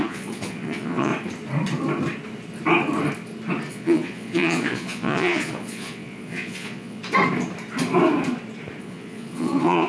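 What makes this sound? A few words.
dog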